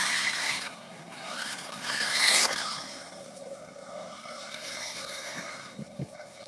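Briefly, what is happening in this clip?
Electric motor of a radio-controlled toy car whining up and down in repeated bursts as it speeds up and slows, about six bursts, with gritty tyre noise on rough tarmac.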